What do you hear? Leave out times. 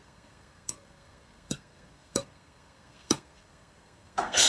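Shuttlecock being bounced on the strings of a badminton racket.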